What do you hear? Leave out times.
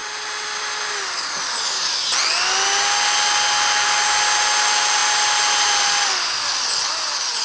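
Hand-held electric drill boring a small hole through a thin metal lid with a twist bit.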